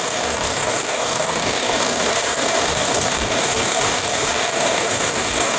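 Toyota Corolla's four-cylinder 16-valve VVT-i engine idling low and steady at about 500 RPM and shaking real bad. The low, unsteady idle comes from the ECU's learned idle settings being wiped when the battery was disconnected.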